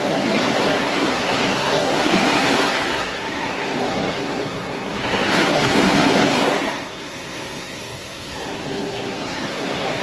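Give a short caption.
Surf breaking and washing up a sandy beach.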